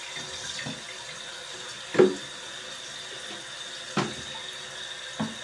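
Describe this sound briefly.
Toilet tank refilling through a newly installed float-type fill valve: a steady rush of water hissing into the tank, with a faint steady high whistle. A few light knocks break in.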